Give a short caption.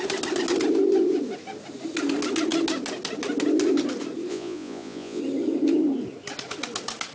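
A flock of domestic pigeons cooing, several birds overlapping in low, repeated, warbling coos. Short runs of rapid clicks break in now and then.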